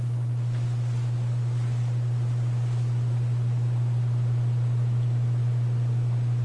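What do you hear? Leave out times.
1961 Akai M-5 tape recorder's capacitor-run induction motor running on a bench test: a steady low hum that grows slightly louder.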